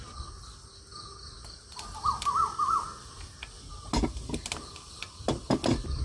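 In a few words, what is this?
frying food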